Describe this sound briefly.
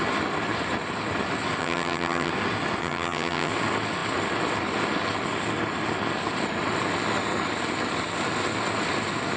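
Gas brazing torch burning with a steady rushing flame noise as it heats a copper capillary-tube joint.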